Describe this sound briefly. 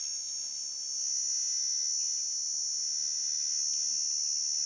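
Steady high-pitched drone of forest insects, unbroken throughout.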